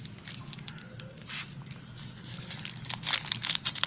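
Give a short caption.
Paper wrapping being crinkled and torn off a bottle.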